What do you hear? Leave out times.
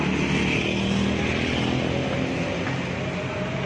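Street traffic.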